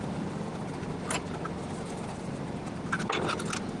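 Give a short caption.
Light metallic clinks and taps from hand tools and a small nut being handled on a workbench.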